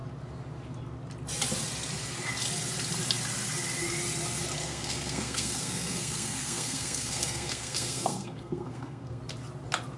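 Bathroom sink tap running: water pours steadily from about one and a half seconds in and is shut off about eight seconds in, followed by a few light clicks and drips.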